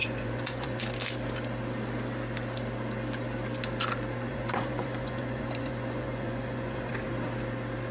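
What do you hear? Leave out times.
Steady hum of a Copper Chef air fryer running, with scattered sharp taps and clicks as eggs are handled and cracked into a pan.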